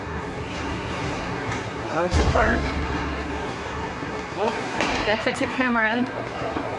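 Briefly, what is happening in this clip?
Ice rink game sound: spectators in the stands talking and calling out over a steady hall hum, with a few sharp knocks of sticks and puck on the ice.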